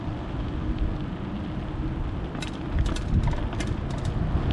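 Bicycle rolling over wet pavement, with steady tyre and wind noise. About three seconds in come two low bumps, the wheels going over the two rails of the track, among a run of sharp clicks and rattles.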